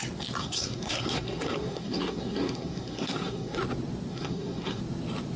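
A crisp microwaved pork rind crunching as a man bites into it and chews. There is a loud crackle at the first bite just after the start, then a quick run of crunches that thins out to a few scattered ones by about three and a half seconds in.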